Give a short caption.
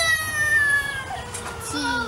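A young child's voice.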